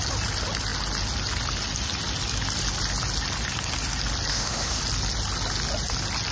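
Steady wind noise on the microphone: an even low rumble with a faint hiss over it, with no distinct splash or reel sound standing out.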